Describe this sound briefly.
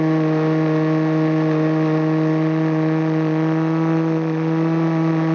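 Radio-controlled model airplane's engine and propeller running steadily in flight, close to the microphone. It holds an even pitch with a few brief slight dips.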